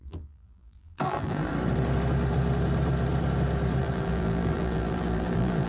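A small boat's outboard motor catches suddenly about a second in and settles into a steady idle; the motor had been hard to start.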